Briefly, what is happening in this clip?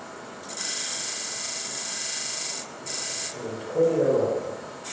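A hand tool working a spinning wooden piece on a woodturning lathe.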